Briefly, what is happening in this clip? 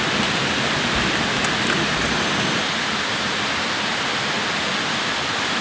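Steady hiss of rushing water with no distinct events.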